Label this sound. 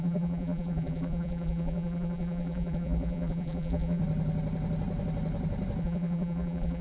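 motorcycle engine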